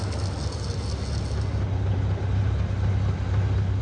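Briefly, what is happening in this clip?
A car's engine running and growing louder.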